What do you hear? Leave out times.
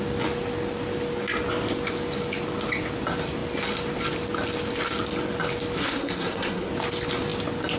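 Close-miked fingers mixing and squeezing rice with oily chicken curry gravy on a plate.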